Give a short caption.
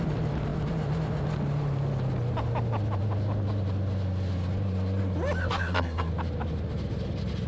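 Buggy's Suzuki Hayabusa motorcycle engine heard from on board while driving, with steady wind and tyre noise.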